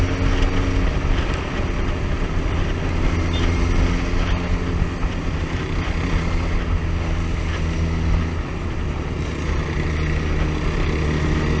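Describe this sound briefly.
Motorcycle engine running under way with wind rush, heard from the rider's seat.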